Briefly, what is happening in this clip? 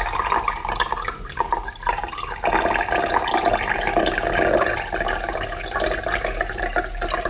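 Wildlife field recording from a camera trap.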